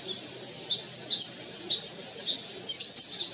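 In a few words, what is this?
animal chirps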